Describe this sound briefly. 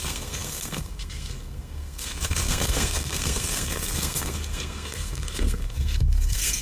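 Reformed blocks of iron oxide powder and cornstarch being crushed and crumbled: a continuous crisp crunching full of small crackles that swells and eases in waves.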